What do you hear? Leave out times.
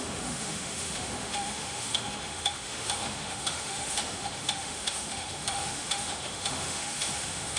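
Pneumatically operated aerosol can filling and crimping line running: a steady hiss and machine noise.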